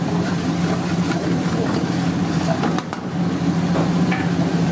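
Thick curry gravy sizzling and bubbling in a metal frying pan over a gas burner, a metal ladle stirring through it, with one sharp knock of metal on metal about three seconds in. A steady low hum runs underneath.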